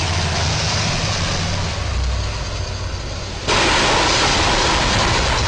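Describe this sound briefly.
Street traffic: vehicle engines running and passing.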